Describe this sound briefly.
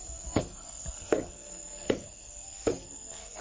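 Meat sizzling as it is stirred with a ladle in a wok over a wood fire.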